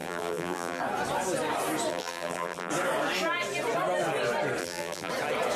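Many people talking at once in a hall: overlapping, indistinct chatter with no single voice standing out.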